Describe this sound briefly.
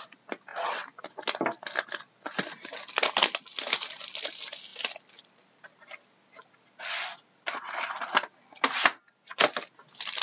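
Trading-card packaging being opened by hand: a sealed box cut open and a silver foil pack wrapper torn and crinkled in a run of short crackling bursts.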